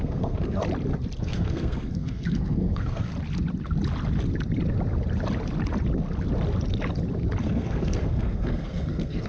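Paddling a kayak: irregular paddle splashes and drips at the hull, over a steady low rumble of wind on the microphone.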